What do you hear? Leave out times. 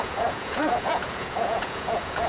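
A flock of seagulls calling without pause.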